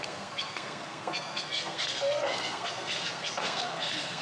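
Animal calls: a quick run of short, high chirps and squeaks, with a lower rising-and-falling call about two seconds in, over a steady outdoor background.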